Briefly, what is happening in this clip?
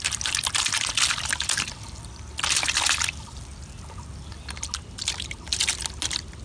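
A freshly caught fish thrashing and splashing in a plastic bucket of water.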